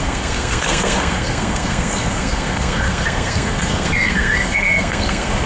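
Red deer stag browsing leaves from an overhanging branch, with one sharp snap of twigs about half a second in. Small birds chirp a few times in the background.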